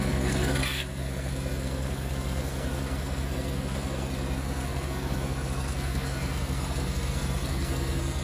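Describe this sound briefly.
A screening machine's engine running steadily, its note shifting a few times.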